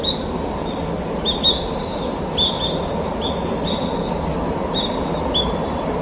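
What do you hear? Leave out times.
Freight train approaching through a tunnel: a low rumble that swells steadily louder as it nears. Short high bird calls repeat over it.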